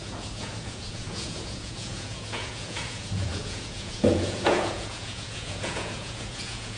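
Cello and trombone playing contemporary extended techniques: a continuous breathy rubbing and scraping noise without clear pitch. A few short, soft low thumps come through about halfway and again near the end.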